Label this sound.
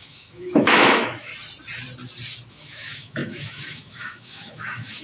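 whiteboard eraser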